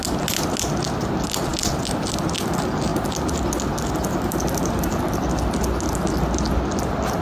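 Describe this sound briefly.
African pygmy hedgehog chewing dry kibble from a ceramic dish.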